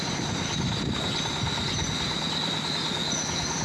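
Outdoor ambience: insects droning with a steady high tone over an uneven low rumble; no train is passing.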